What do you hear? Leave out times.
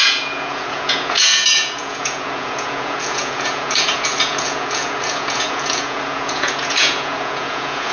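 Irregular metallic clinks, clanks and rattles as the sheet-metal blades of a windmill wheel and steel hand tools such as pliers and locking clamps are handled and set in place. A steady hum runs underneath.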